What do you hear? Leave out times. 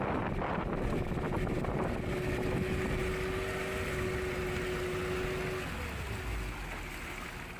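A small motorboat's engine running steadily while under way, with wind buffeting the microphone.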